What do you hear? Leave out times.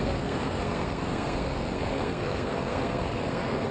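Petrol engine and propeller of a Piper L-4 Grasshopper model plane running at steady high throttle, heard close up from the airframe.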